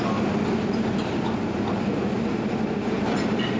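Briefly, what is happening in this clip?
Steady low hum of background machinery.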